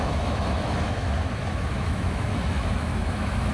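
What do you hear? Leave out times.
A Boeing 767-300 jet airliner's two turbofan engines spooling up to takeoff thrust as the takeoff roll begins.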